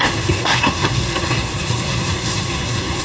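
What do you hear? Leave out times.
Steady sizzle of gyoza-wrapper rolls frying in a pan.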